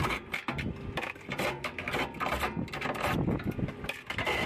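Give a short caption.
A cordless drill backing screws out of a boiler's sheet-metal casing, with loud, irregular metal clattering and knocking as the steel panels and copper piping are handled.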